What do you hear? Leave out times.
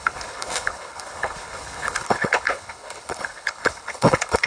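Irregular clicks, ticks and light knocks from hand-tool work, some in short quick runs: a socket wrench tightening the nut that holds the rear glass.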